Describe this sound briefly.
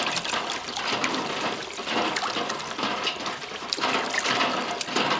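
Domestic ducks quacking in a shallow pond, with water splashing and running.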